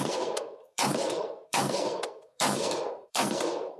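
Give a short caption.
AR-15 pistol with a 10.5-inch barrel firing 5.56 Norma 62-grain ammunition in steady semi-automatic fire.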